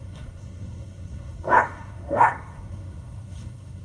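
A dog barking twice, two short barks about two-thirds of a second apart, over a steady low background hum.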